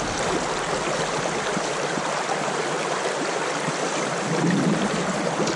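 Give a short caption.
Shallow river running over stones, a steady rush of water, with a few brief low rumbling surges.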